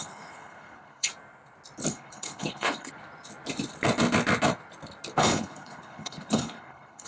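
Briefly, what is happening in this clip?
Keys jangling and a front door's handle and lock rattling in several short bursts of clicks and knocks as someone tries to get the door open; it does not open.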